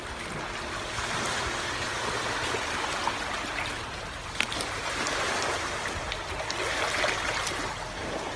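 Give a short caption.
Small waves lapping and washing over a rocky shoreline, a steady splashing wash, with a few sharp clicks.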